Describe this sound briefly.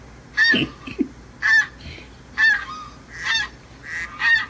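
Recording of ducks quacking played through a laptop speaker.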